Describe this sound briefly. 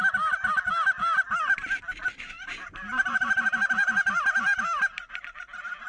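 Loud goose honking: fast, overlapping honks in several long runs, broken by short pauses.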